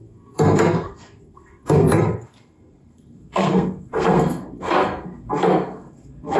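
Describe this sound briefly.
A wood lathe.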